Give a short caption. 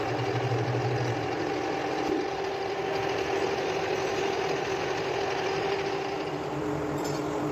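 Metal lathe running: a steady mechanical hum from its motor and gearbox, whose tones shift in pitch several times.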